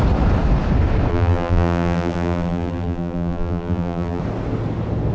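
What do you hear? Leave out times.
Ocean surf surging and breaking against rocks, with wind buffeting the microphone.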